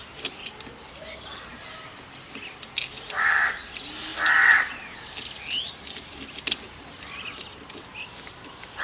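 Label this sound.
crow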